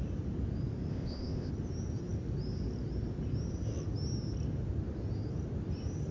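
Outdoor ambience: a steady low rumble, with small birds chirping short, repeated high phrases over it.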